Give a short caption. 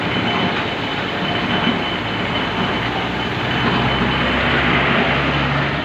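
Gravity-feed paint spray gun and its compressed-air supply hissing steadily while paint is sprayed onto a car door.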